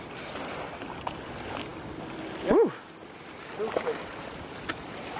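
Steady wind and water noise in the open air of a small boat, with a few faint clicks.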